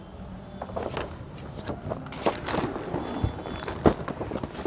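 Plastic packaging of boxed sarees crinkling and rustling irregularly as it is handled, with a few sharper knocks mixed in.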